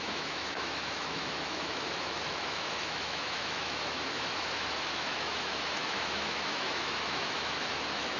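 Steady rain, an even hiss with no break, with one short click a little over half a second in.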